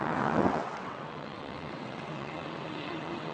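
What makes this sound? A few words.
vehicle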